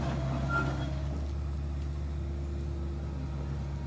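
A heavy diesel engine idling steadily, a low even drone, with a brief high squeak just under a second in.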